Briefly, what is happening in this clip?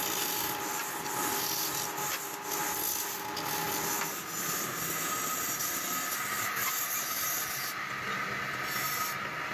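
Turning chisel scraping and cutting a wooden fishing-reel ring spinning on a lathe: a steady rasping of wood.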